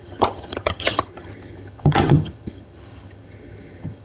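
A few short clacks and taps of rubber-stamping supplies being handled on a craft desk. The loudest comes about half a second in and carries a brief high ping.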